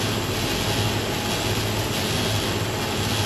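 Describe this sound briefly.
Tap water running steadily into a stainless steel sink while small parts are rinsed by hand, over a steady low hum.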